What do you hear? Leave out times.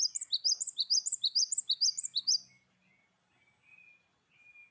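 Cinereous tit (gelatik batu) singing.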